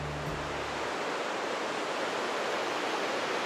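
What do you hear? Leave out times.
Mountain waterfall and its rocky stream, a steady, even rush of water.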